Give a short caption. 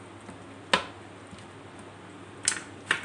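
Hands rubbing a wet spice paste onto fried chicken pieces on a plate: soft squishing, with a few sharp clicks against the plate.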